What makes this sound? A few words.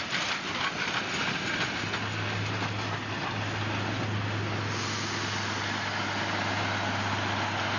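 steam train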